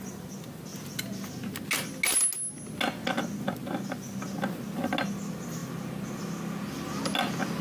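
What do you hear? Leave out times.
JLD cordless impact wrench with a 39/41 mm socket hammering the centre nut off a scooter's CVT rear clutch assembly.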